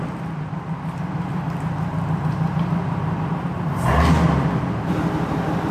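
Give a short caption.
Ford SVT Lightning pickup's supercharged 5.4-litre V8 running steadily as the truck reverses.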